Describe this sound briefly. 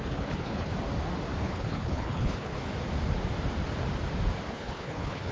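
Steady rushing outdoor noise, with an uneven low rumble underneath.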